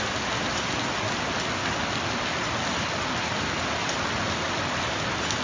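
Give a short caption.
Rain pouring down steadily, an even hiss of drops with no thunder.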